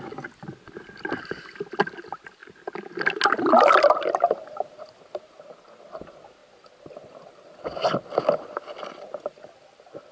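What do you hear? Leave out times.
Muffled underwater noise heard through a camera housing.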